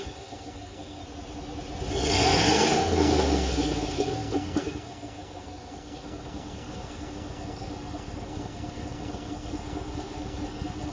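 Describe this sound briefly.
2021 GMC Sierra's 5.3-litre V8 idling through its stock exhaust.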